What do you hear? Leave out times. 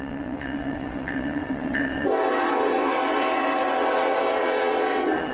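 Norfolk Southern EMD SD70ACE diesel locomotive approaching and growing louder.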